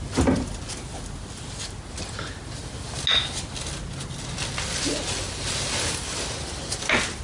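Three sharp metal clinks and knocks from hand tools being handled on a garage floor; the loudest, a little before halfway, is a bright ringing clink.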